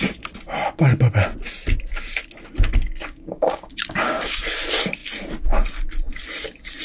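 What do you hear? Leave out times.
Close-miked eating sounds: slurping and chewing spicy buldak stir-fried noodles.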